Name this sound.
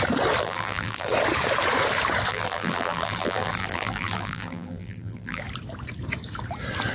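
water splashing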